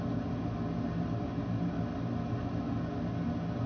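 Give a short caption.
A steady low machine hum that holds the same pitch and level throughout.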